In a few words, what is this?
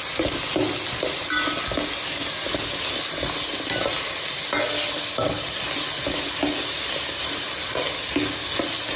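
frying vegetables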